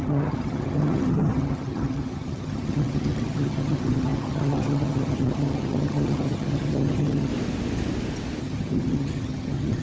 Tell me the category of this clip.
Sound effects > Natural elements and explosions